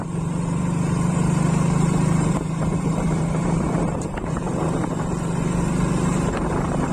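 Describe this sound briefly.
Motorcycle engine running steadily while riding at road speed, its low hum holding even, with wind rushing over the microphone.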